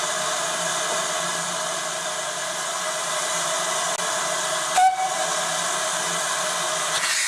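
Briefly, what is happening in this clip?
GWR 28xx-class 2-8-0 steam locomotive with a loud, steady hiss of escaping steam.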